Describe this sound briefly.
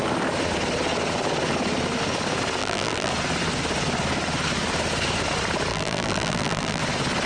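Sikorsky VH-60N WhiteHawk helicopter flying close by: loud, steady main-rotor beat and turbine noise from its twin turboshaft engines.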